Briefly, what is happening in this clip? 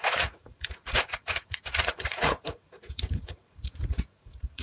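Hands rummaging through a plastic tray of LEGO parts and handling the pieces: irregular clicking, clattering and rustling of plastic.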